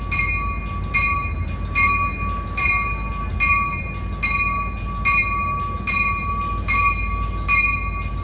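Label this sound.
train bell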